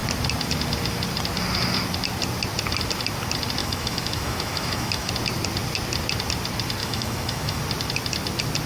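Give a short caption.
Night insects calling: a steady high-pitched buzz with rapid ticking pulses in repeated bursts.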